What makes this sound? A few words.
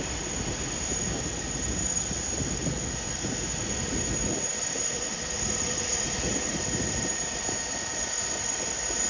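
jet engine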